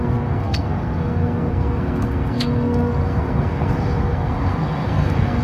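Red-winged blackbird giving short, sharp check calls: three of them, roughly two seconds apart, with a couple of fainter thin notes between, over a steady low background rumble.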